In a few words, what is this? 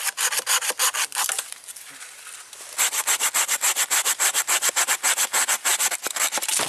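hand saw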